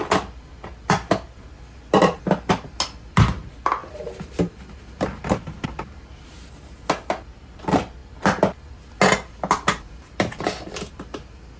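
Clear plastic OXO POP canisters, their lids and a plastic scoop being handled as powders are scooped and poured in: an irregular string of sharp clicks, taps and knocks, about twenty in all.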